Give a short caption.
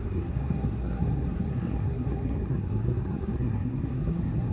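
Steady cabin noise of an Embraer E195 jet climbing after takeoff: a deep, even rumble of engines and airflow, with a thin, steady whine running through it.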